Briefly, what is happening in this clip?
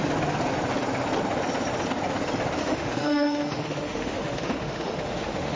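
Class 27 diesel locomotive's Sulzer engine running steadily.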